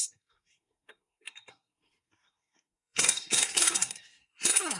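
A ratchet and socket working the axle nut on an ATV's wheel hub. A few light clicks and taps come first. Then, about three seconds in, there are two loud spells of metal ratcheting and grinding, and the second ends in a squeak that falls in pitch.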